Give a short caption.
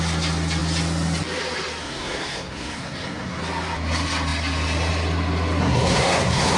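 TYM T474 compact tractor's diesel engine running steadily, driving through its PTO hydraulic power pack a Hardee Brush Tiger front-mounted rotary cutter that chops into brush and limbs, a noisy hiss with brief crackles over the engine's hum.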